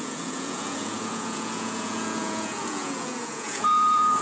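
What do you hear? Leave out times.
Motor grader's diesel engine running steadily as the machine spreads hot asphalt with its blade.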